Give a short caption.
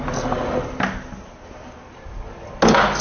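Keys jangling and a door being unlocked and opened: a few light clicks, a stretch of rustling.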